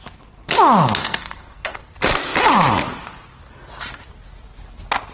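Impact wrench run in two short bursts, each winding down in pitch after the trigger is let go, spinning off the nut on the fuel injection pump gear of a 5.9L Cummins diesel. A few sharp metal clicks come between.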